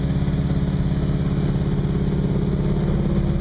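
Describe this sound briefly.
Single-engine floatplane's piston engine and propeller running steadily, heard from inside the cabin.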